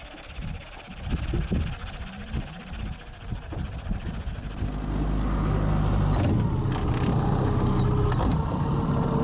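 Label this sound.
outboard motor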